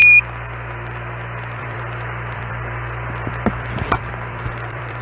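A short high beep of the Quindar tone marking the end of Houston's transmission, followed by the steady hiss and hum of the open Apollo air-to-ground radio link, with a couple of faint clicks past the middle.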